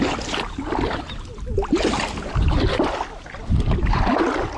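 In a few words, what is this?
kayak paddle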